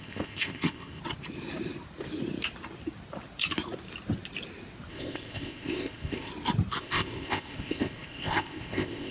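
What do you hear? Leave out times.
Close-up chewing and crunching of powdery freezer-frost ice, with many sharp, irregular crunches.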